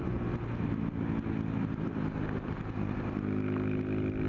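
Honda Pop 110 motorcycle's small single-cylinder four-stroke engine running at a steady high speed while the bike cruises, heard from on board. The engine note holds an even pitch throughout.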